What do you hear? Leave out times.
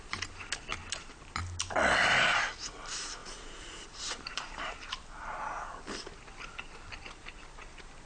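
Close-miked eating: a person chewing mouthfuls of kimchi stew with pork and tofu and egg pancake, with many small wet mouth clicks and a few louder breathy mouth sounds.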